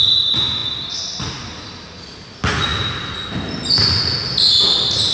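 A basketball bouncing on the court, with sneakers squeaking on the floor in short, high squeals: one at the start, another about two seconds in, and a cluster near the end.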